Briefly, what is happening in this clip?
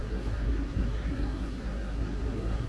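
Steady low rumble of vehicles in a busy urban setting, with faint voices in the background.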